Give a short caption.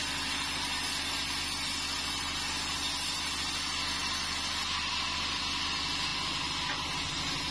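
36-inch band sawmill running steadily while sawing teak logs: a continuous low machine hum with a steady whine and the hiss of the blade in the wood.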